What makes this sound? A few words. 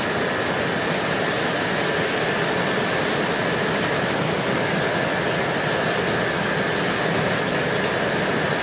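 rain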